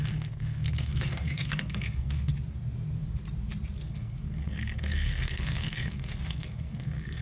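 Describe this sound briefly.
Snap-off utility knife blade scraping and slicing through bars of soap, with brittle crackling and clicking as flakes and scored cubes break away and crumbles patter down.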